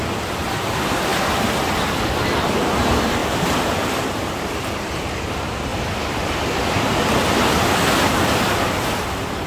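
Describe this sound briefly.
Sea waves breaking and washing up the shore.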